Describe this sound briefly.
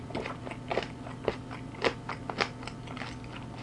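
Close-miked eating: a mouth chewing crunchy food.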